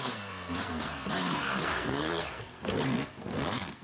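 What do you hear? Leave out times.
Two-stroke dirt bike engine revving hard with repeated throttle blips.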